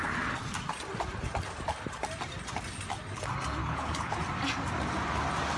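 A horse's hooves clip-clopping on the paved street as it pulls a carriage, a steady beat of about three hoofbeats a second.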